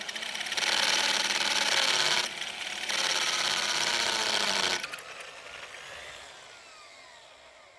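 Electric drill drilling into a brick wall: the motor runs up, drills loudly for about four seconds with a short dip near the middle, then winds down with a falling pitch and fades out.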